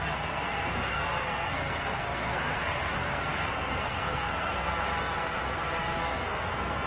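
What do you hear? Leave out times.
Vintage electric locomotive moving slowly along the track toward the listener: a steady whine of several pitches over a low rumble.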